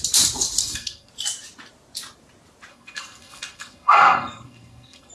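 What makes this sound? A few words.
dog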